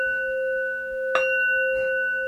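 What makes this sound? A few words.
altar bell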